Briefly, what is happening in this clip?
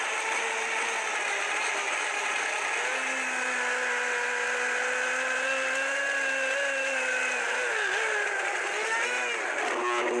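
Blendtec home blender motor running at full speed (speed 10), grinding a jar of food into a thick purée, with the audio played backwards. A loud, steady motor whine.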